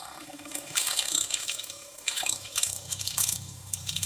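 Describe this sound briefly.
Pink RV plumbing antifreeze pouring from a plastic bottle into the inlet of a camper's battery-powered water pump.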